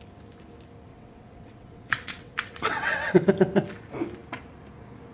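A person laughing softly in a short run of pulsed chuckles about two and a half seconds in, just after a few light taps.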